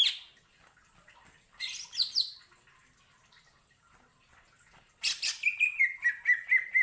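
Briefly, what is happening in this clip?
Cucak ijo (green leafbird) singing: loud phrases of rapid, repeated whistled notes that sweep down and up in pitch.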